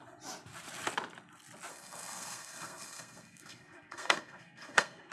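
Handling noise as a new microphone and its cable are unpacked and lifted out: rustling, with a few sharp clicks and knocks, the two loudest near the end.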